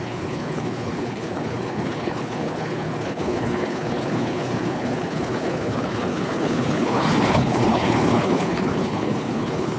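A steady car engine hum, swelling as a car drives past close by, loudest about seven and a half seconds in, then easing off.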